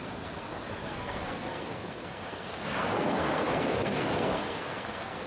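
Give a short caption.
Ocean waves breaking on a beach.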